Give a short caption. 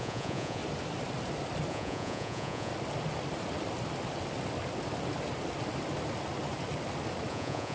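Mountain stream water rushing and splashing steadily down over rocks in a strong current, pouring over mesh bags of peanuts wedged in the flow.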